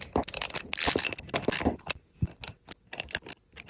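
Hand socket ratchet clicking in short, uneven runs while turning the bolts of a bearing retainer cap on a steel bearing block, with light metal clinks and scrapes between strokes.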